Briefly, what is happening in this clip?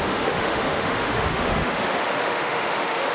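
Mountain creek rushing over boulders: a steady, loud whitewater rush.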